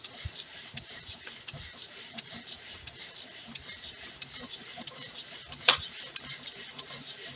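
Home-built alpha-type Stirling engine running, with a quiet rubbing tick from its pistons and crank about four times a second. A single sharper click comes about six seconds in.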